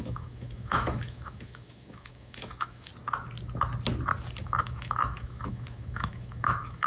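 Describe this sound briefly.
A puppy chewing and gnawing on a hard chew: irregular crunches and sharp clicks in bursts, with short pauses between them.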